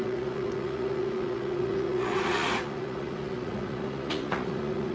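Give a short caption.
Room fan running with a steady hum.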